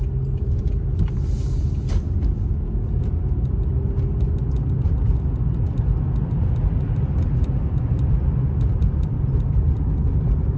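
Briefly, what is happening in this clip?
Road noise inside a moving car's cabin.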